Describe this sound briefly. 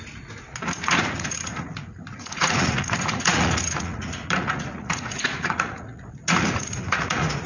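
Irregular clicks and knocks of a socket wrench tightening the bolt on a cable lug on a panel busbar, with tool and handling noise.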